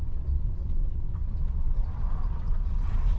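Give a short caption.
Steady low rumble of a moving vehicle's road and engine noise.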